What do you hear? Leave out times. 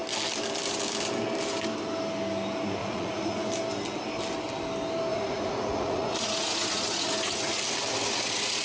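Upright vacuum cleaner running over carpet and a rug, its motor holding a steady whine, with bouts of crackling and rattling as crunchy debris is sucked up.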